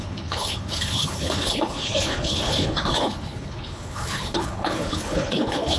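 Metal utensils clinking and scraping against dishes and pans at a food stall, with scattered sharp clicks and voices chattering in the background.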